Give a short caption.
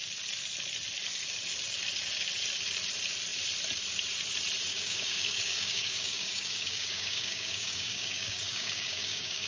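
Pieces of salt cod frying in hot oil in a pan, a steady loud sizzle.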